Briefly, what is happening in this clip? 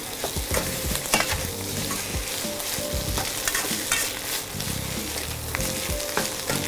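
Rice being stir-fried hard in a wok: a spatula scraping and knocking against the pan in quick, irregular strokes over a steady sizzle.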